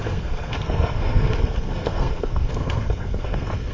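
Wind buffeting the microphone on a fishing boat at sea, a steady low rumble with a few faint knocks.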